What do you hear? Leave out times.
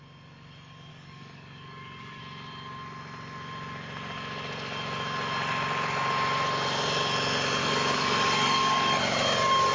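Kamov Ka-26 helicopter.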